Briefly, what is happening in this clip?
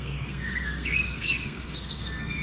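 Small birds chirping and singing in bouts of quick chirps and rapid trills, over a low steady hum.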